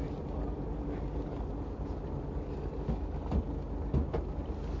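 Fishing boat's engine running steadily at a low idle, with a couple of dull knocks about three and a half and four seconds in.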